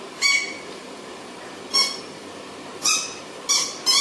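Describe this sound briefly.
A dog chewing a squeaky toy: short, high-pitched squeaks over and over, some alone and some in quick runs of several, with brief pauses between.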